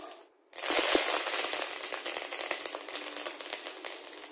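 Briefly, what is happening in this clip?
Mustard seeds, fenugreek and curry leaves frying in hot oil in a pan: a steady sizzle full of small crackles.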